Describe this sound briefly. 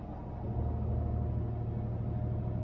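Semi truck's diesel engine heard from inside the cab, running steadily.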